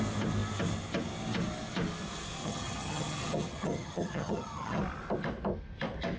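Hammer blows on heavy timber, a series of sharp strikes about two to three a second, as the wooden posts of a fishing boat's cabin frame are fixed in place. A steady low hum runs underneath.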